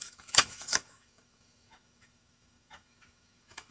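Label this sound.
paper rustling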